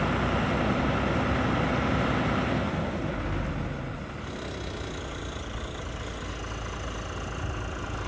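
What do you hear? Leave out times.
Heavy diesel truck engine idling steadily.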